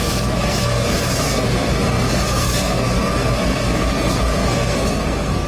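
Hose-fed industrial steam iron giving short hisses of steam, several close together in the first three seconds and then two more spaced out, over a steady hum with a thin whine.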